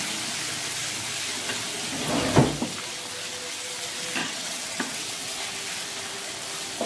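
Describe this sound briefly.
Potatoes, chicken gizzards and liver sizzling in spice paste in a wok while a wooden spatula stirs and scrapes them.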